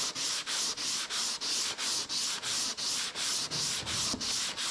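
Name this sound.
sanding block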